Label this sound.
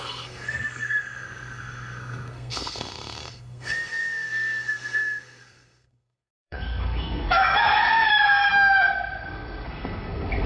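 animal call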